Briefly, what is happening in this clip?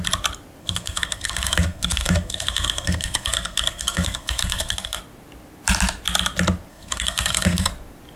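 Typing sound test on a Varmilo VA87M tenkeyless mechanical keyboard with Cherry MX Brown switches and double-shot PBT keycaps. Quick, dense keystrokes come in runs broken by a few brief pauses. The board's stabilizers sound very thocky, and it has some slight ping.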